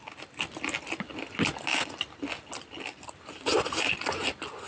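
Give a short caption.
Close eating sounds of a man eating a chicken leg with rice by hand: chewing and biting, heard as many irregular sharp clicks.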